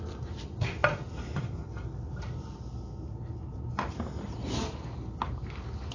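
Hard black tray being lowered into a plastic tub of liquid sealer and pressed under: a few light knocks and clicks of the tray against the tub, with soft rubbing and a brief swish about four and a half seconds in. A low steady hum runs underneath.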